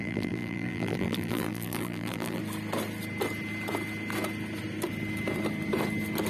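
Steady machine hum, with irregular light knocks and clicks of a plastic bucket being gripped and shifted by a toddler.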